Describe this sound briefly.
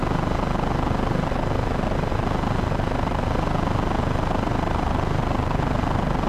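A steady, even low rumble of background noise with no distinct events.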